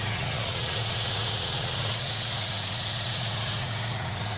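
Tractor engine running steadily at a constant speed, an even low hum with no change in pitch.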